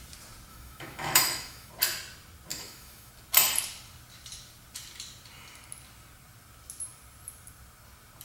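Small metal parts and hand tools clinking and tapping as they are handled and fitted onto the end of a milling machine's table leadscrew: a few sharp clinks in the first half, loudest about one and three seconds in, then softer ticks, over a steady low hum.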